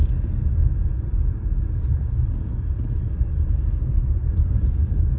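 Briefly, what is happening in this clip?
Low, steady rumble of a car driving, heard from inside the moving car, with a faint click or two along the way.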